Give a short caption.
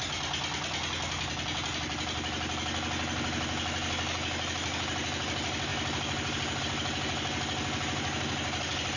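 Band sawmill's vertical band saw cutting lengthwise through a teak log: steady motor hum under the hiss of the blade in the wood.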